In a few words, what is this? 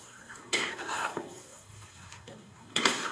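spatula in wok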